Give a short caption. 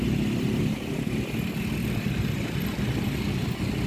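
Motorcycle engine running while riding through street traffic, with wind noise on the microphone.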